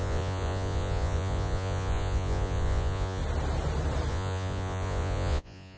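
Boat under way: a steady low engine hum under the rush of the wake and wind. It cuts off abruptly near the end to a much quieter steady running noise.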